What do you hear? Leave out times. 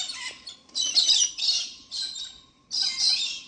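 Galahs (rose-breasted cockatoos) calling.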